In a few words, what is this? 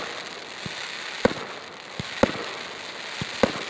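firework cake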